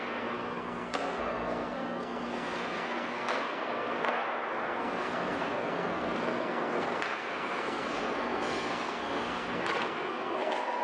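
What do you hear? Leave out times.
Ice hockey play: skates scraping across the ice.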